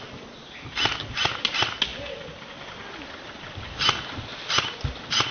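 Airsoft guns firing in sharp, scattered clicks and snaps: a quick run of about six around half a second in, then single shots a few seconds later.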